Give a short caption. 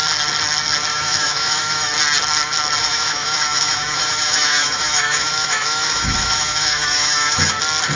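Electric podiatry nail drill running steadily, its whine wavering in pitch as the burr is pressed against the toes to grind down thickened toenail and hard skin.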